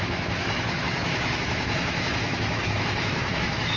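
Steady mechanical running noise, a rumble with an air hiss over it, from the compressed-air spray-painting rig: the air compressor feeding the HVLP spray gun.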